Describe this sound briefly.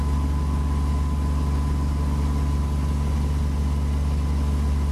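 Tour boat's engine running steadily, heard from on board: a constant low drone with a thin steady whine above it.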